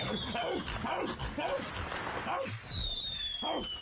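A man imitating a dog barking and choking against its choke collar, in short yelping barks about twice a second. Over the barks comes a high whistle that falls in pitch, briefly at the start and again for over a second near the end, like a whistling firework.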